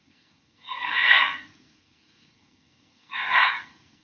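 A person breathing out hard through the mouth twice, each exhale lasting just under a second, a few seconds apart. These are effort breaths timed to the repetitions of a Pilates plank exercise.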